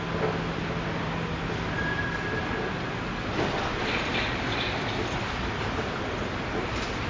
Calgary +15 Ernst & Young lobby
escalators and other mechanical noise